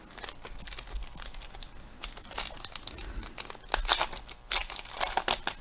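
Foil wrapper of a Panini Chronicles baseball card pack crinkling and tearing as it is ripped open by hand, in a series of rustling rips, loudest about four and five seconds in.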